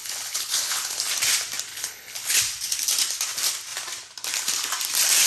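Strips of small clear plastic bags holding resin diamond-painting drills crinkling and rustling as they are handled, with a brief lull about four seconds in.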